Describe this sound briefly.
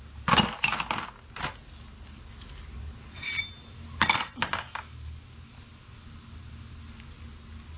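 Steel hand tools and nuts clinking as they are picked up off a concrete floor and set down among other wrenches in a tool pan.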